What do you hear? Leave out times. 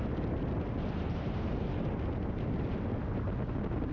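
Loud, steady wind rush on the microphone of a motorcycle riding at highway speed, with the bike's running noise blended in underneath.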